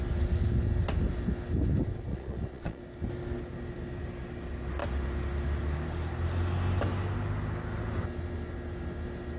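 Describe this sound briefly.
Digging in hard clay soil with a mattock and shovel: scattered thuds and scrapes of the blade.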